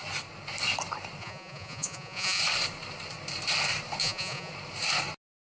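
A few faint, soft rustling noises close to a phone's microphone, about five scattered over several seconds. The sound cuts off abruptly about a second before the end.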